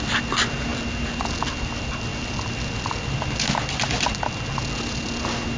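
Scattered short, sharp clicks and taps, with a quick cluster about two-thirds of the way through, over a faint steady high whine.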